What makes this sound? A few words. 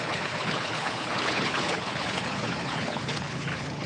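vehicle engine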